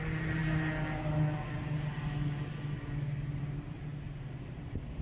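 A car driving, heard from inside the cabin: steady road and engine noise with a droning hum that fades after about four seconds.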